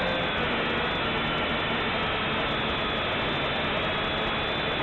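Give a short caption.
JJRC H8 mini quadcopter's motors and propellers whining steadily over a loud rushing noise, heard close from the drone's own onboard camera.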